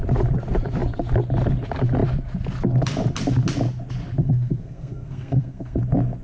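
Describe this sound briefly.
Close handling and movement noise on a body-worn camera: irregular knocks and rustling over a low rumble.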